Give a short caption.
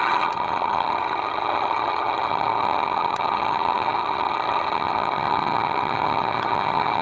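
Mini lathe running at a steady speed, a whine made of several steady tones from its motor and drive, while a spiral-fluted cutter in the chuck cuts into a metal rod held in the tool post.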